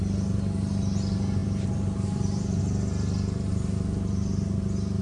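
Outdoor ambience: a steady low mechanical hum, like a running engine, with short high chirping calls repeating over it.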